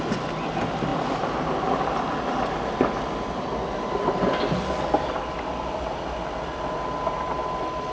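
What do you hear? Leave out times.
A few knocks and clunks.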